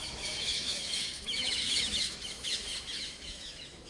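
Many small birds chirping, a dense run of quick high twitters that is loudest about halfway through and thins out near the end.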